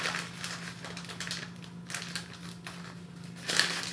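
Plastic mailer bag crinkling and rustling in short irregular bouts as it is handled and opened, over a steady low hum.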